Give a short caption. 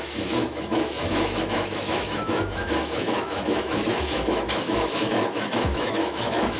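Hand saw cutting through a hard maple block, a steady run of quick, even rasping strokes as the blade works a miter cut.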